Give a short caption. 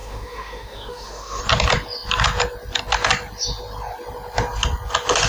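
Typing on a computer keyboard.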